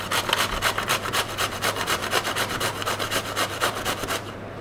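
Bottle gourd (lauki) being grated on a stainless-steel box grater: rapid back-and-forth scraping strokes, about five a second, stopping near the end.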